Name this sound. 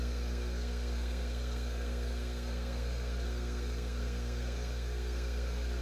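electrical hum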